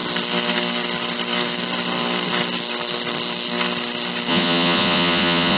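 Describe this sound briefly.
12,000-volt electric arcs buzzing and sizzling steadily where the electrodes touch the ends of a battery, over a steady electrical hum.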